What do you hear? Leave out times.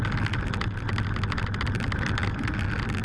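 Haibike mountain bike rolling fast down a loose gravel track: a steady rumble of tyres on stones mixed with wind on the handlebar-mounted microphone, with constant small rattles and clicks from the bike.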